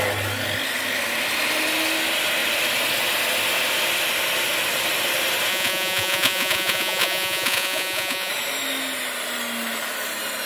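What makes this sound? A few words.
cut-off saw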